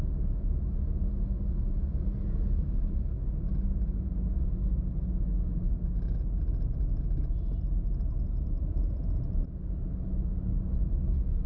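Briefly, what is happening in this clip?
Steady low rumble of a car driving on the road, engine and tyre noise, with brief high-pitched tones a few times.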